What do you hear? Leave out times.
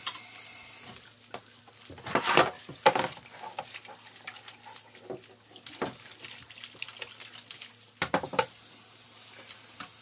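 Dishes and cutlery clinking and clattering as they are handled.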